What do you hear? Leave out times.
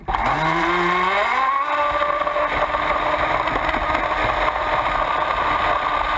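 An RC Miss Geico racing catamaran under way, heard from a camera mounted on the boat.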